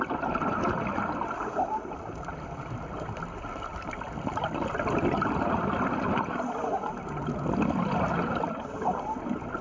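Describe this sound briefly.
Scuba divers' exhaled air bubbling and gurgling out of their regulators, heard underwater.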